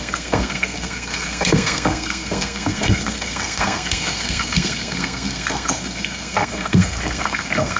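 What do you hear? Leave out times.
Ground beef and corned beef sizzling in a pot as a wooden spoon stirs and scrapes through them. Scattered sharp knocks come where the spoon strikes the pot.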